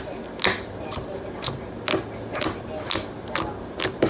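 Glossy slime being kneaded and pressed in the hands, giving sharp clicks and pops about twice a second.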